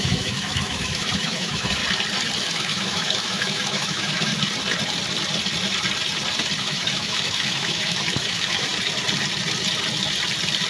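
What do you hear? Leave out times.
Running water: a steady, even rush of flowing water.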